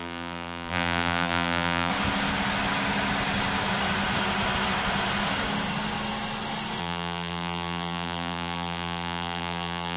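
Electric radiator cooling fan, an ACR30 Estima unit fitted in place of the belt-driven fan, running with a steady rush of air over the idling engine. The rush comes in suddenly about half a second in and then holds steady.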